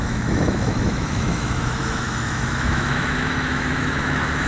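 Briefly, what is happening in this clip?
Electric Align T-Rex 450 Pro RC helicopter's motor and rotors whirring steadily in flight, with strong wind gusting on the microphone now and then.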